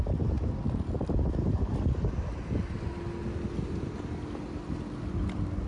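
Wind buffeting the phone's microphone, an uneven low rumble.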